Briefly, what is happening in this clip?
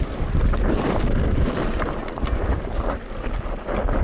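Mountain bike rattling and clattering as it rolls over a rough, loose gravelly dirt trail, tyres crunching on the gravel, with irregular knocks and a steady low rumble throughout.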